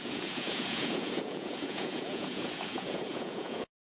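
Wind buffeting the microphone: a steady, fluttering rush of noise with no clear engine tone. It cuts out briefly near the end.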